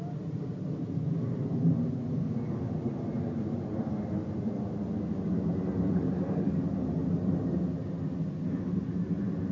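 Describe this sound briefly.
Jet engines of a C-17 Globemaster III transport running overhead.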